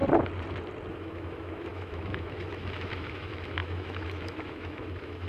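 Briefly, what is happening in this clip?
Bicycle tyres crunching over a loose gravel road, with the bike rattling and a steady rush of riding noise.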